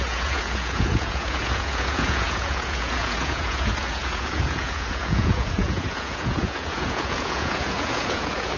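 Heavy rain falling steadily as a hiss, with low rumbles and thumps of wind gusting on the microphone.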